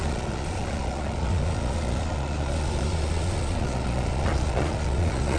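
Sumitomo S265 long-reach excavator's diesel engine running steadily under hydraulic load as the bucket digs into the mud bank and lifts, with a low, even hum and a couple of faint clicks near the end.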